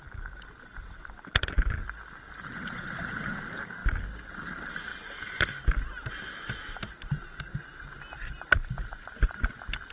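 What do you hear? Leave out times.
Scuba diver breathing underwater.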